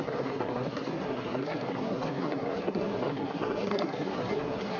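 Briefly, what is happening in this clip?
Philadelphia Toboggan wooden roller coaster train rolling along its track, the wheels rumbling steadily with a constant run of small clicks and rattles, heard from the front car.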